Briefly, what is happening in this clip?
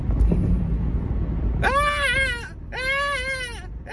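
A man singing four drawn-out high notes in a row, each rising and falling in pitch.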